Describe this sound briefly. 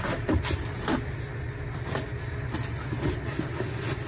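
Paper towels being torn from a roll and handled for wiping.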